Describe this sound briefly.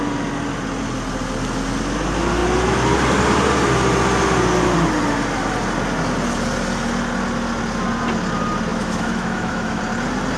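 Caterpillar TL943 telehandler's diesel engine running as the machine drives.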